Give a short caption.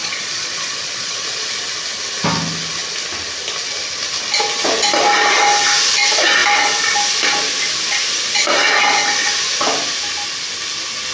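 Chickpeas sizzling in hot masala in an aluminium pressure cooker as a ladle stirs them.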